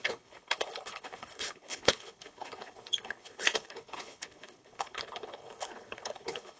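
Sizzix Big Shot die-cutting machine being hand-cranked, pulling a plate sandwich with a stitched metal die through its rollers to cut cardstock. It makes a continuous run of irregular clicks and knocks, with a sharper knock about two seconds in.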